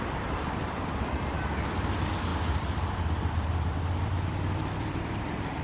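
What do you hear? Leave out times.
Steady road traffic noise: a continuous wash of passing cars and engines.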